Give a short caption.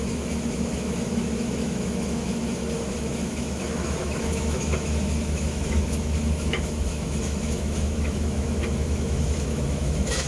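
Long-arm excavator's diesel engine running steadily, heard from inside the cab.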